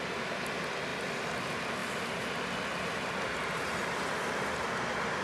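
Steady rush of a mountain stream's flowing water, an even noise with no breaks.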